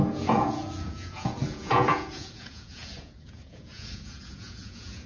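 Bare, paint-stripped steel body pieces from a 1981 Toyota FJ40 being handled, scraping against one another. They knock together with a ringing clank about half a second in and again about two seconds in, then fainter rubbing follows.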